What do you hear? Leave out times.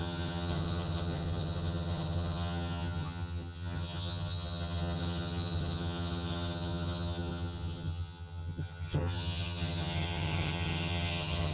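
Kubota tractor's diesel engine running loud through its vertical exhaust stack while it dozes soil with a front blade.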